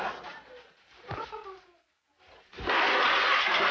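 A thump, then a short cat cry falling in pitch about one and a half seconds in. After a brief gap, a steady noisy hiss sets in with another thump.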